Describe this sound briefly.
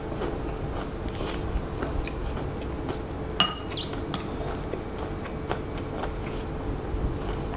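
Biting and chewing fresh raw vegetables and leafy shoots dipped in a chili paste: a run of crisp crunches and wet chewing.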